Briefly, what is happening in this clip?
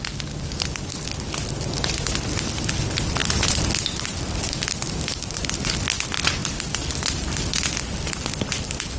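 Flame front of a prescribed prairie burn creeping through dry standing goldenrod and other tall forbs, crackling with many irregular sharp pops over a low rumble.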